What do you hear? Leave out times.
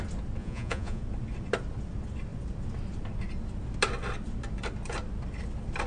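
Scattered, irregular light clicks and taps of a screwdriver and fingers against the metal heat sinks and parts inside an HP Z800 workstation's case.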